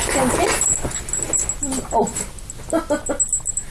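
A domestic cat making a few short, soft meows, with small lip-smacking kiss sounds around them.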